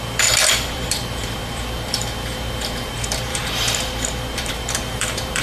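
Hand handling of a crankshaft pulley on its crankshaft: a short metal scrape about half a second in as it is worked onto the key, then scattered light clicks as the centre bolt is started by hand, over a steady low hum.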